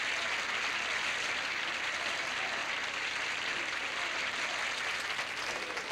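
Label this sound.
audience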